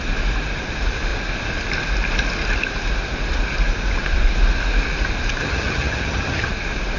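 Choppy sea water lapping and sloshing against a kayak's hull, with a steady low wind rumble on the microphone and a few faint clicks.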